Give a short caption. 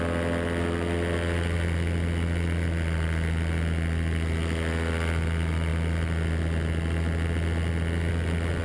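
Paramotor engine and propeller running steadily in flight, with a hiss of wind.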